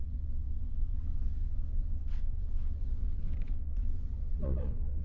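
Steady low rumble of a river passenger ship's engines, heard from its open deck while under way.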